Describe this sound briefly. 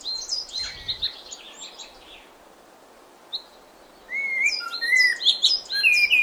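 Songbirds chirping and singing faintly in short, quickly repeated phrases of high notes, with pauses between phrases.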